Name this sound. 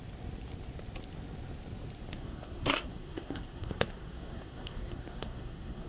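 campfire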